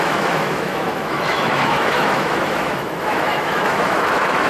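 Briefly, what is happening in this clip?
Jacket fabric rubbing over the microphone of a camera carried in a pocket as the wearer walks.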